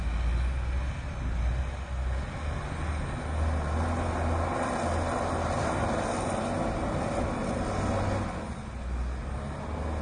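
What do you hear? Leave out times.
Diesel engine of a Volvo L220F wheel loader running under load, rising and falling in revs.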